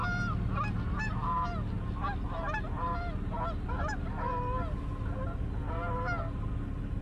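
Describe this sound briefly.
Many honking bird calls, overlapping one after another as from a flock, over a steady low hum.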